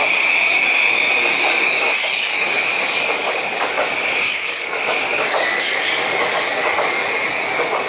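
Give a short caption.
A train running through the station.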